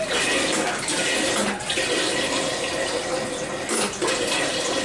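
Water poured from a jug into a large pasta pot, a steady splashing stream. A sharp knock comes about four seconds in.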